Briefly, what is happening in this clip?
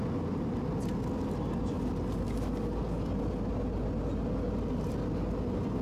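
Steady in-cabin drone of an Airbus A320-232 in flight, with its IAE V2500 engines and airflow making a low, even rush and a steady hum. There are a few faint clicks.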